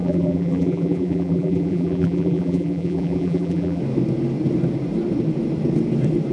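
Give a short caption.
Steady low rumble of jet engines and airflow inside an airliner cabin in flight.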